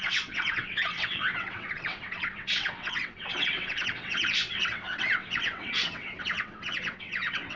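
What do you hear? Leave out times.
Cockatiels squawking and chattering without pause, many short calls running into one another, over a faint steady low hum.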